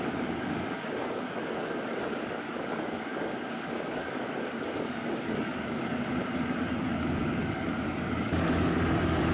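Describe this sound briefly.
Yanmar AW70GV crawler combine harvester running as it cuts rice, a loud steady engine hum.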